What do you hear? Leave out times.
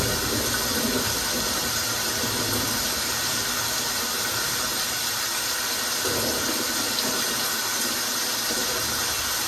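Steady rain falling, an even hiss of raindrops.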